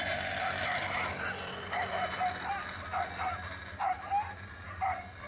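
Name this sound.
dog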